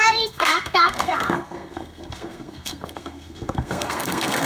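A young girl's high voice exclaiming excitedly for about the first second and a half. After that come light clicks and soft rustling of small toy packaging being handled.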